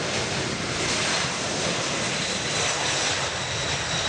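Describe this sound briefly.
Airbus A300 freighter's twin turbofan engines running at takeoff power on the takeoff roll.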